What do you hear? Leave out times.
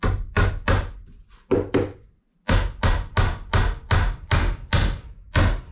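Hammer blows on a wooden floor frame.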